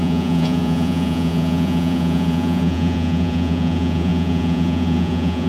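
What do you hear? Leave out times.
Compact track loader's diesel engine running steadily at constant throttle, driving a hydraulic auger that is drilling a pier hole into the ground.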